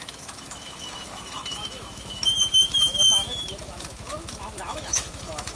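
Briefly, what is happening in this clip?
Chain-driven rotisserie turning a row of duck spits over charcoal.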